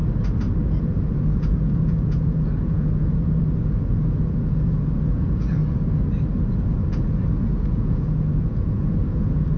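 Steady jet airliner cabin noise on descent for landing: a constant roar of engines and airflow with a low hum, and a few faint ticks.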